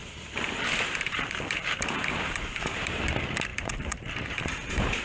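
A paintball player running, with footsteps and gear rattling close to the microphone, starting about half a second in. Sharp, irregular pops of .50 caliber paintball markers are heard among them.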